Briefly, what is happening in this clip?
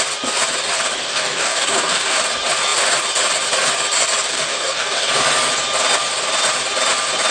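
Electric hand mixer running steadily, its beaters churning very thick, over-whipped cream in a glass bowl. This is the stage of butter-making where the cream is about to turn into a solid mass and force out the buttermilk.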